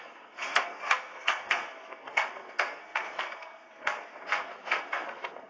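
A rapid, irregular series of sharp knocks or bangs, about two to three a second, without letup.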